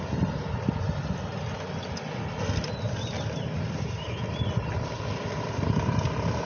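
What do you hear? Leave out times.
A steady rumble of wind and road noise while riding, with motor vehicles passing several times.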